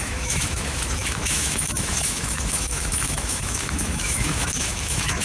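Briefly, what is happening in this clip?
Footsteps and scuffing on a dirt woodland path from a walker and two dogs on leads, with clicks and rustle from a hand-held phone.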